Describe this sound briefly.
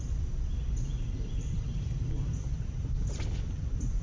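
Outdoor ambience on the water.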